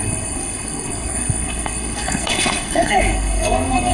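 A single sharp crack of a cricket bat striking a tennis ball about two and a half seconds in, followed by faint distant voices.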